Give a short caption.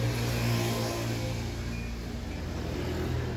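Mini electric air compressor (a 12 V tyre inflator pump) running.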